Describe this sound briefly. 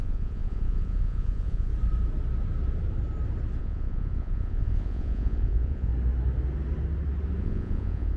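Road traffic passing on a street.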